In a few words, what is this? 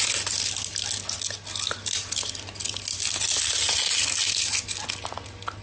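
foil wrapper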